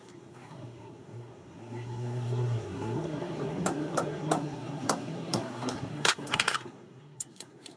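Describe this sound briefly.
Metal tools and parts clinking and knocking against a truck wheel hub and against loose bolts.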